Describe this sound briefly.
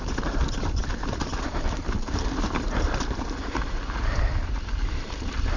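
Mountain bike clattering down a rocky technical trail: a steady run of knocks and rattles from the tyres, chain and suspension hitting rock, over a low rumble of wind and rolling noise on the GoPro's microphone.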